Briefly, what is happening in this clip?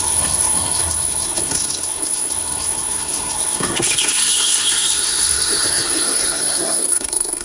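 Mini lathe spindle motor starting up and running at low speed with a steady high whine, while a quarter-inch BSP tap is fed into a brass door knob in the chuck.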